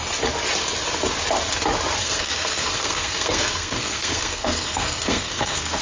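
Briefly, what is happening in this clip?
Beaten eggs sizzling in a nonstick frying pan.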